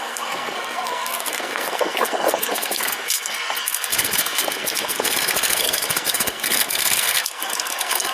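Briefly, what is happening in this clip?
Hand socket ratchet clicking in uneven runs as the bolts holding a truck's crossbar are backed out.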